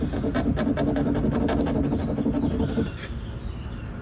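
Piece of jewelry rubbed hard back and forth on a scratch-test stone, a raspy scratching full of quick clicks that stops about three seconds in: making a streak of metal for an acid test of its gold or silver content.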